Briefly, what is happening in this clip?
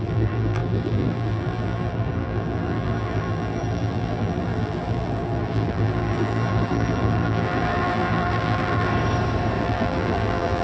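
Diesel freight locomotives rolling slowly past, their engines running with a steady low drone that grows louder as they near, the train slowing to stop for a red signal.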